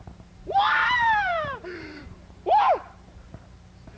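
A man's imitation of Bruce Lee's martial-arts yells. First comes a long, high-pitched wail of about a second that rises and then falls in pitch. A short, sharp cry follows near the three-second mark.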